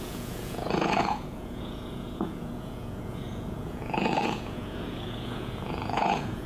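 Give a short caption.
A long-haired domestic cat purring unusually loudly, a purr measured at 91 decibels, which her carers think may be because she is a little deaf.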